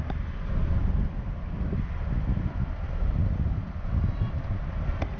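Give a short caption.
Steady low rumble of engine and road noise inside a car driving along a highway.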